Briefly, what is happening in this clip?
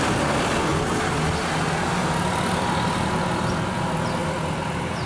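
Diesel engines of large tour buses running as they take a bend and drive past.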